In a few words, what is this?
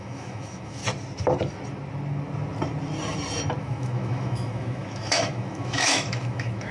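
pepper mill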